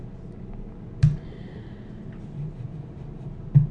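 Two sharp clicks from computer input, about two and a half seconds apart, over a faint steady room hum, as a file is saved.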